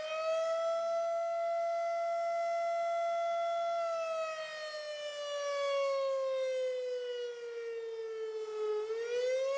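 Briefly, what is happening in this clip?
Federal Signal RSH-10 Thunderbeam electromechanical siren sounding an attack signal.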